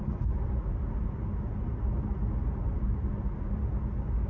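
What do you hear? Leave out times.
Steady road and tyre rumble inside the cabin of a Tesla electric car cruising on a highway.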